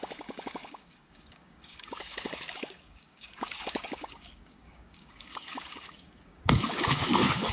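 A baitcasting fishing reel being cranked in short bursts, rapid clicking about ten ticks a second; about seven seconds in, a large hooked fish thrashes at the water's surface with loud, sudden splashing.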